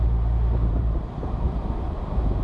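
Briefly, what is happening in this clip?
Saturn Sky Red Line's turbocharged 2.0-litre four-cylinder engine and tyre noise while driving, heard from inside the car.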